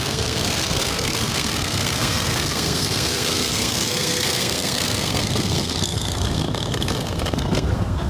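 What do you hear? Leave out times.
Cars running at high speed on a highway: a steady mix of engine, tyre and wind noise, with wind buffeting the microphone.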